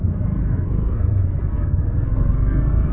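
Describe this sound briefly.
Honda CB200X motorcycle's single-cylinder engine running at low revs in slow, stopped traffic, a steady low rumble.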